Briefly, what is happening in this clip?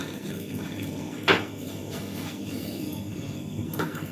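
Tea poured from a teapot into glass tea cups, with a few sharp clinks of glass and teapot.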